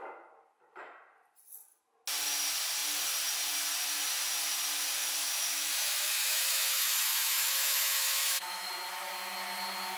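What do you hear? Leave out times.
A woodworking power saw, likely a sliding miter saw, running and cutting wood.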